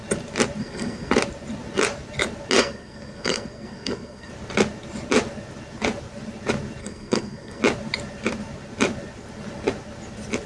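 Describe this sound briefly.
Crunching and chewing of a lump of Snezhok chalk.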